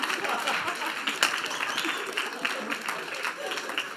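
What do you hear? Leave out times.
Audience applauding.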